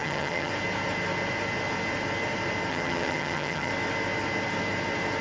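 Metal lathe running steadily as a turning tool cuts a model traction engine's cylinder end plate, with a constant high whine over the machining noise.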